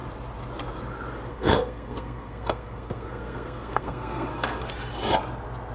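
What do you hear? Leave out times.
Handling noises at a workbench as a battery is worked free of a computer motherboard during desoldering: light clicks and rubbing.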